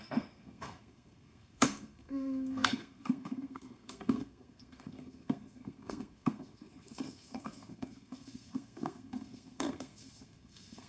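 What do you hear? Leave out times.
Hard plastic L.O.L. Surprise toy ball being handled and prised open by hand: irregular plastic clicks, taps and scratching.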